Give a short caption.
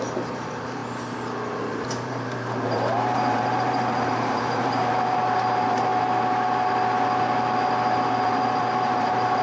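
Metal lathe running with a steady whine.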